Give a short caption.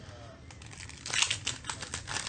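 Trading-card packaging being torn open and crinkled by hand: wrappers and plastic of baseball card boxes and packs. It comes in repeated rustling, tearing bursts with short pauses between them.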